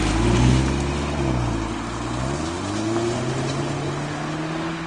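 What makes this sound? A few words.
car engine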